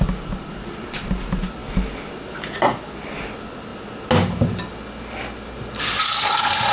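A few knocks and handling bumps, the loudest about halfway through; then, about five and a half seconds in, a kitchen sink tap is turned on and water runs steadily into the sink.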